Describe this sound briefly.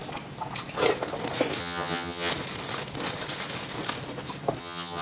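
Close-miked mukbang eating sounds.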